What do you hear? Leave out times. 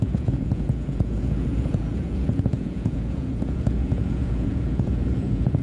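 Log truck's diesel engine and road noise heard from inside the cab while cruising, a steady low rumble with small scattered rattles and clicks.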